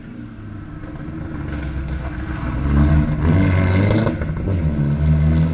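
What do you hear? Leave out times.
Rally car engine approaching on the gravel stage.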